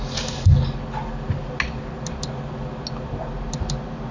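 Computer mouse and keyboard clicks while selecting in a 3D modelling program: about eight scattered sharp clicks, with a soft low thump less than a second in.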